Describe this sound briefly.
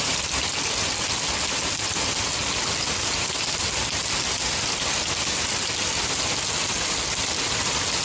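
Heavy rain pouring steadily onto grass and puddled, muddy ground: a dense, even hiss of falling water with individual drop hits, holding level throughout.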